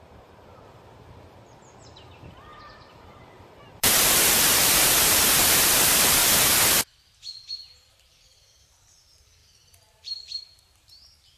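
A loud burst of TV-style static hiss, lasting about three seconds and cutting in and off abruptly, set between faint outdoor ambience with a few short, high bird chirps.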